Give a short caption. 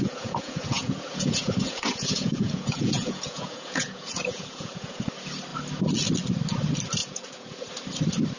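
Unpacking handling noise: plastic wrapping crinkling and rustling in intermittent bursts, with light clicks and knocks from MDF coasters and bagged paint bottles being handled.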